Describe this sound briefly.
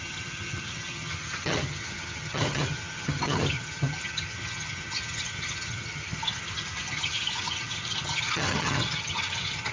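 Chicken curry simmering in a non-stick wok with a steady liquid hiss. A wooden spatula knocks and scrapes against the pan in short clusters.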